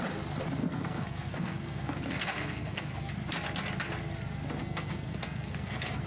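Komatsu PC45 mini excavator's diesel engine running steadily while its bucket digs through wet clay soil, with several crunching, scraping bursts as the bucket cuts and the soil breaks and falls.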